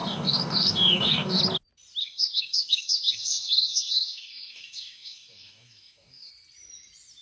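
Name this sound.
birds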